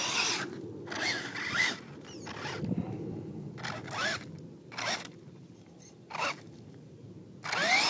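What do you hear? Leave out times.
Electric motor of a radio-controlled truck whining in repeated throttle bursts, its pitch rising and falling, while the tyres spin in loose sand.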